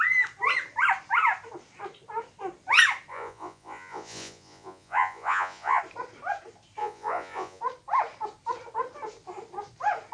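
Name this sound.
puppy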